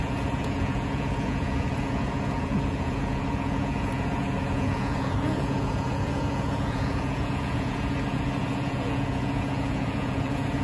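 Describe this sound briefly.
Muni articulated city bus standing stopped and idling.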